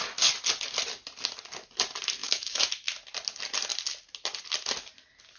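Crinkling and rustling of a clear plastic packet as a folded sample of cross-stitch fabric is slid back into it and set down. The rustling is busy at first, thins out, and stops about four and a half seconds in.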